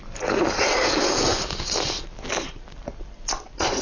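Close-miked biting and chewing of raw langoustine (Norway lobster) tail: a dense noisy stretch of about two seconds, then wet clicking mouth sounds near the end.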